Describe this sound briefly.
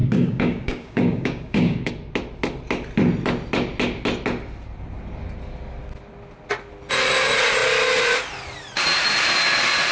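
Construction work fixing plasterboard.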